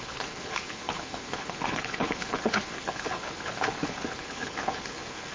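Plastic retail packaging of a phone case being handled and opened: scattered crinkles and clicks, with one sharp snap a little over one and a half seconds in.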